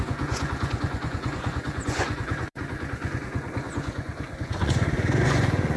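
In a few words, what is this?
motorcycle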